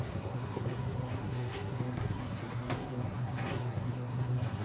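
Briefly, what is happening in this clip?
Convenience-store ambience: a steady low hum with scattered light clicks and rustles.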